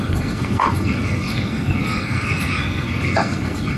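A small cardboard gift box being opened by hand: one sharp click about a second in, the loudest sound, and a softer click near the end as the lid comes off. Under it runs faint, steady chirping room ambience.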